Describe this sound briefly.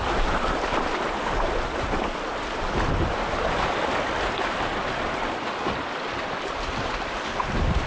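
Shallow, fast creek water rushing over a cobble bed.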